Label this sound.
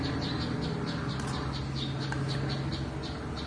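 insect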